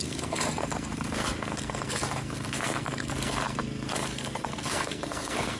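Footsteps crunching irregularly on icy, frozen snow, over the steady low hum of a portable generator running.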